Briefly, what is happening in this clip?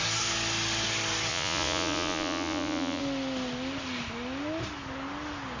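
Toyota Supra mk4's inline-six engine held at high revs during a burnout, over the squeal and scrub of the spinning rear tyres.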